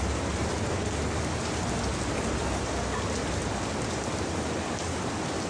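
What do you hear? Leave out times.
Steady rain falling on mango tree leaves, a dense even hiss with faint individual drops ticking.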